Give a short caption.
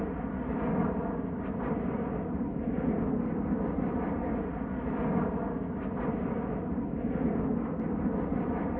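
Jet airliner engines passing overhead: a steady rumble that grows a little louder.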